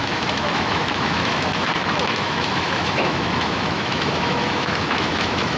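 A large wooden sawmill building burning fiercely: a steady rushing noise of flames, broken by frequent sharp crackles and pops.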